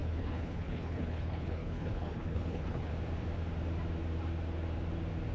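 Piper Cherokee's piston engine and propeller droning steadily at climb power just after takeoff, heard from inside the cabin.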